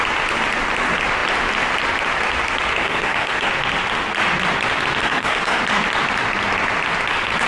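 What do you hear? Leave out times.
Audience applauding: many hands clapping in a dense, steady patter that holds throughout.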